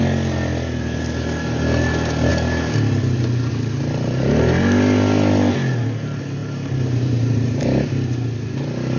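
Polaris Magnum ATV engine under way, revving up and easing off several times as the quad rides over rough ground.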